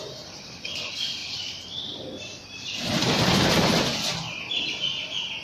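Sulphur-crested cockatoo flapping its wings: a loud rush of wingbeats lasting about a second, midway through. Faint high-pitched bird calls come before and after it.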